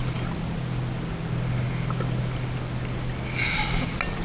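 Jet ski engine idling with a steady low hum, and a single sharp click a little after four seconds in.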